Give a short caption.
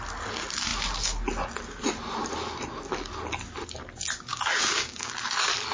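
Close-miked chewing of a crispy croffle: a run of irregular crisp crunches and wet mouth clicks.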